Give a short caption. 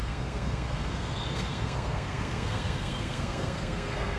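Street traffic at a busy intersection: passing motorbikes and other vehicles with people's voices in the background.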